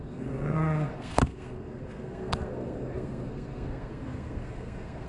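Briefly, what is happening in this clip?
A series of sharp, short knocks on hard plastic, about six of them spread irregularly, as a Spanish mackerel thrashes and slaps against a cooler lid while it is held down to be measured, over a steady background rumble.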